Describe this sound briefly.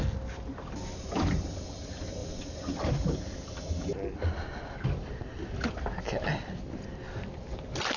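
Scattered knocks and bumps of a large redfish being handled on a boat's fibreglass deck, over a steady low rumble.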